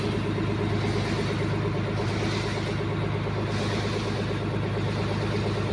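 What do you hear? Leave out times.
A boat's engine running steadily at a constant speed, a loud, even low hum with a fast pulsing beat.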